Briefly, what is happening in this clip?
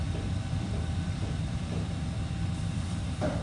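Commercial kitchen ambience: a steady low hum of fans or ventilation, broken by a few short clatters of pans and utensils.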